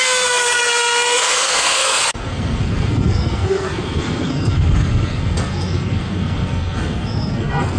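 A 6 mm electric die grinder whining at high speed, its burr grinding into coconut shell, for about two and a half seconds before stopping abruptly. After that comes a steady low rumble with faint short high chirps and a few light clicks.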